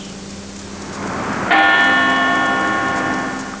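A church bell struck once, nearly two seconds in, ringing on in several steady tones that slowly fade. A soft rush of background noise swells just before the stroke. It is a toll in mourning for Pope John Paul II.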